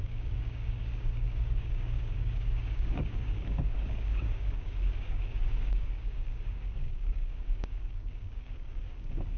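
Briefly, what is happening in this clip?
Car driving on a wet road, heard inside the cabin: a steady low engine and road rumble with tyre hiss from the wet surface.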